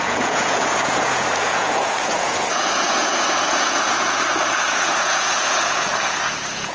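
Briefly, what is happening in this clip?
Muddy water sloshing and splashing as a Ford Bronco Everglades wades through flooded ruts, with the 2.3-litre EcoBoost four-cylinder faint underneath. The sound shifts abruptly several times between shots.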